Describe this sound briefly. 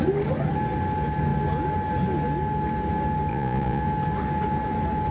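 Cabin noise of a Boeing 787-8 Dreamliner rolling out on the runway after landing: a steady loud rumble of engines and wheels.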